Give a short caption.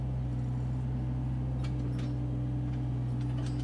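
Diesel engine of a compact earthmoving machine running steadily at a constant speed.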